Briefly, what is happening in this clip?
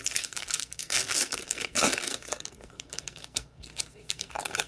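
Foil wrappers of Topps Chrome baseball card packs being torn open and crumpled by hand, a run of crinkling and tearing bursts with short pauses between packs.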